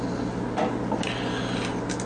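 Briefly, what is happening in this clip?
Handling noise from plastic toy figures being picked up and set down on a kitchen counter: scattered light knocks and clicks, a few louder ones, over a steady low hum.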